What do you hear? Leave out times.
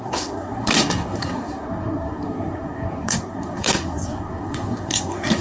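Scattered sharp clicks and taps of small leatherworking tools and parts being handled and set down on a cutting mat.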